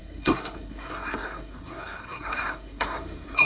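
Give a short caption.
Metal spoon stirring chocolate into hot cream in a ceramic bowl until it melts.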